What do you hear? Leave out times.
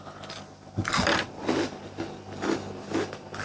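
A crunchy breadstick topped with cream cheese being bitten and chewed: irregular quiet crunches.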